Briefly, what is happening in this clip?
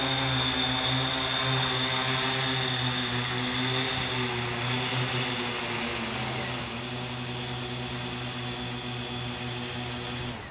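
Quadcopter drone's rotors buzzing steadily while hovering.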